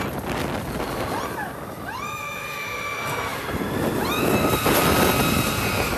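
Expedition Everest roller coaster train running along the track with wind rushing over the microphone, and riders screaming in long held screams about one and a half seconds in and again from about four seconds in.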